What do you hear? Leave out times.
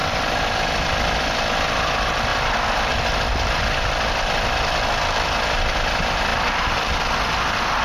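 Twin 12V electric air compressors running steadily, a constant hum pumping air into an inflatable tent.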